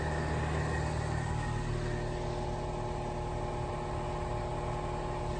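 Outdoor air-conditioning condensing unit running: a steady hum from its compressor and condenser fan, with a few steady tones in it.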